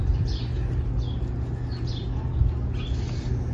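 Small birds chirping: a few short, falling high chirps about once a second, over a low steady rumble.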